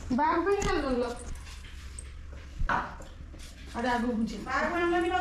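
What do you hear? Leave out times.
Steel dishes and spoons clinking now and then, with a few sharp clicks, under voices talking and calling out.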